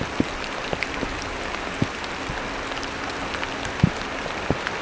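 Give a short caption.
Steam train hauled by a C10 tank locomotive approaching: a steady rushing running noise with scattered sharp clicks, growing steadily louder.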